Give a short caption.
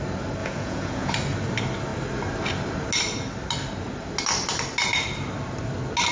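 A metal spoon clinking and scraping against stainless-steel bowls as thick dhokla batter is poured and scraped out. There are a dozen or so separate sharp clinks.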